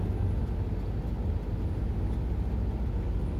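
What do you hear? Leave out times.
Steady low rumble of a coach bus on the move, heard from inside the passenger cabin.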